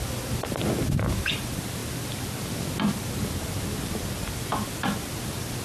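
Hampton Bay Cameron II ceiling fan running with a faint steady low hum, with a few scattered light clicks and taps, the sharpest about three seconds in.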